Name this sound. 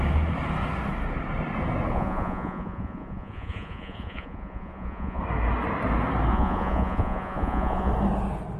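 passing car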